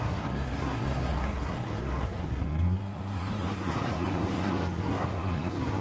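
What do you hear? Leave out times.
Heavy diesel machinery running.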